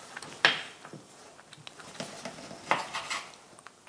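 Knife cutting pieces of dried biltong on a wooden cutting board, with scattered knocks of the blade on the board, the two loudest about half a second in and near three seconds in.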